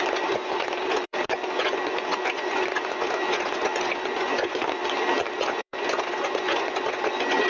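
Lab compressor rig running at its full design speed: a steady mechanical noise with dense crackling clicks and two faint steady tones, one low and one high. The sound cuts out for an instant twice.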